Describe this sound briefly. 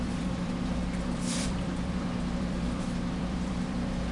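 Steady low machine hum of room equipment, holding two even tones over a low rumble.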